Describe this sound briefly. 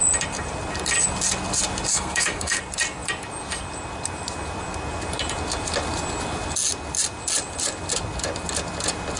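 Socket ratchet clicking as it backs out the valve cover bolts, in two runs of quick clicks.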